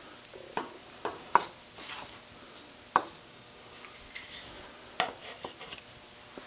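Scroll-sawn wooden bowl rings being set down and stacked on one another on a metal saw table, knocking and clacking against each other: a handful of separate light knocks spread a second or so apart.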